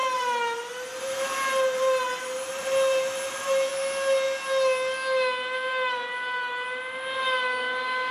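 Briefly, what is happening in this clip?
CNC router's high-speed spindle whining steadily as its bit carves a relief pattern into wood.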